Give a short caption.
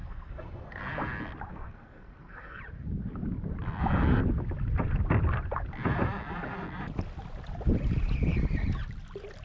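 Wind buffeting the microphone on a fishing kayak at sea.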